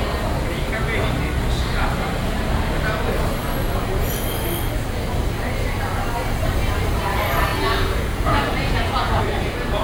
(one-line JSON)
{"title": "大甲第一公有市場, Dajia District - Walking through the market", "date": "2017-01-19 11:02:00", "description": "Walking through the market", "latitude": "24.34", "longitude": "120.62", "altitude": "55", "timezone": "GMT+1"}